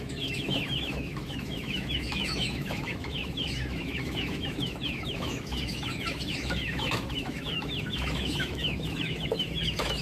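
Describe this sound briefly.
Geese and ducks feeding on shredded cabbage: scattered sharp pecks and bill clacks on the wet ground, over a continuous chorus of rapid high-pitched peeping and chirping from the poultry.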